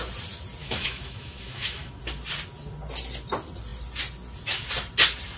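Scattered light clicks and knocks, about eight in all, of someone rummaging for a pair of pliers among tools, over a low steady hum.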